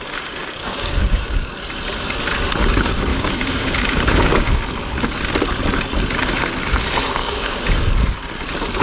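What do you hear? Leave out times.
Mountain bike riding down a dirt trail: continuous tyre noise with frequent knocks and rattles as the bike goes over bumps.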